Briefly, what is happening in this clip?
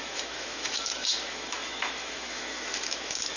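Small ratcheting wrench loosening the 5/16 screws of a Walbro square fuel pump: scattered light metal clicks and a few short ratcheting rasps.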